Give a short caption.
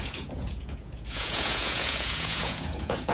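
Dry shredded decorative grass rustling and crackling as it is pulled from a crinkling clear plastic bag and pulled apart by hand, in several bursts with short pauses.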